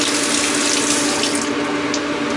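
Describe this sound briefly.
A steady hum with a strong low tone runs throughout.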